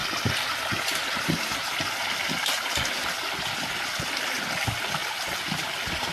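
Running water of a stream, a steady rushing, with faint low knocks underneath and a brief sharp tick a little under three seconds in.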